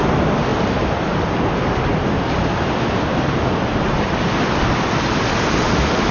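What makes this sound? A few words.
river rapids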